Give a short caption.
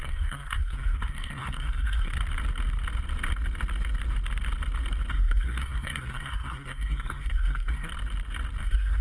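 Wind buffeting a mountain-bike camera's microphone, with the rumble of knobbly tyres rolling over a gravel forest track, steady throughout.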